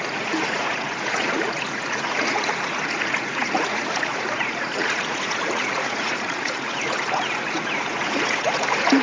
Vyžuonos, Lithuania, river, birds
River flow, black woodoeckers, sunny winter day
Utenos apskritis, Lietuva, 13 February 2022, 15:50